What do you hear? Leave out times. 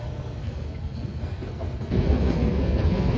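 Freight train cars rolling past close by.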